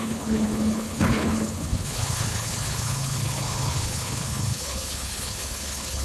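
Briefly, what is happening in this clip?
Small narrow-gauge locomotive standing on a turntable, hissing steadily under a low hum.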